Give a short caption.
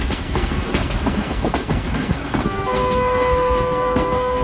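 A passenger train running, heard from inside a carriage: a steady rumble with the clickety-clack of wheels over rail joints.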